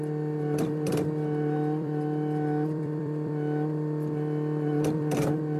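Kubota excavator's diesel engine running at a steady speed, with two pairs of short knocks: one about half a second in, the other near the end.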